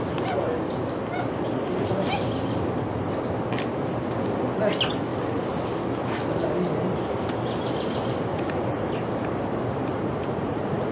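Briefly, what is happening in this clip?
Central American squirrel monkeys giving many short, very high-pitched peeping calls.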